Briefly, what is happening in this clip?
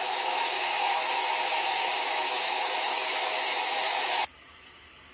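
Water spraying steadily from a hand-held hose nozzle onto plastic vacuum cleaner parts in a sink, splashing as they are rinsed.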